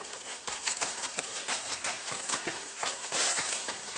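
Footsteps on sandy, pebbly ground: a run of irregular scuffs and crunches from someone walking, with handling rustle from a handheld camera.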